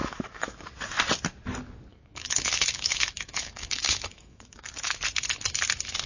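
Cardboard blind box and its packaging being torn open and handled: a run of rustling, crinkling crackles, with a brief pause a little after one and a half seconds in and then a louder burst of crinkling.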